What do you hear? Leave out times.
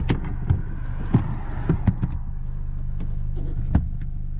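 A car engine idling steadily, with about half a dozen sharp knocks and clicks as plastic hoses and fittings are handled against the car.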